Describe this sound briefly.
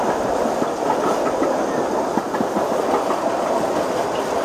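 Miniature 7.5-inch gauge ride-on train rolling along its track, heard from a passenger car: a steady rumble of wheels on rail with occasional clicks at the rail joints. The joints are welded but not at the railhead, so they still give a clickety-clack like jointed rail.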